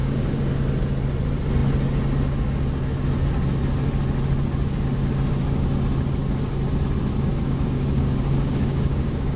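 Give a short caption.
Helicopter in flight heard from on board: a loud, steady drone of engine and rotor with a strong low hum that does not change.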